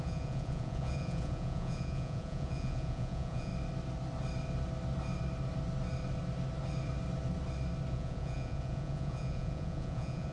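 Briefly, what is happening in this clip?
Inside the cab of diesel locomotive No. 4266 underway.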